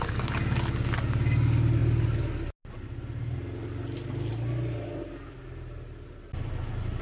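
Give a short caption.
Car engine running at low speed as the car rolls over objects, with short clusters of crackling crunches as they are crushed under the tyres.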